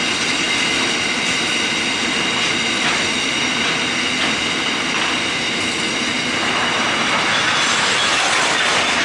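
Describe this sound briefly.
Coal train hopper wagons rolling steadily past, with a continuous high ringing from the wheels on the rails.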